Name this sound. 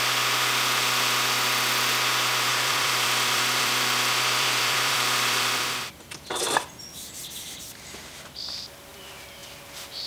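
wiping cloth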